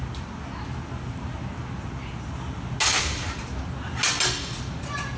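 Steel ring on an overhead ninja-warrior obstacle track clanking against its rail as it is hung on and jerked: one sharp clank about three seconds in, then two quick clanks a second later, over a steady low hum.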